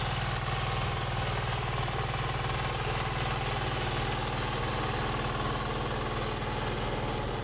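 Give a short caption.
Kirloskar 15 hp power tiller's single-cylinder diesel engine running steadily under load while its rotary tiller churns dry soil.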